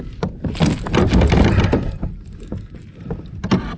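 Handling noise aboard a sit-on kayak as a landed fish is brought in: scattered light knocks, then a loud burst of rustling and knocking about half a second in that lasts just over a second, and a few sharp knocks near the end.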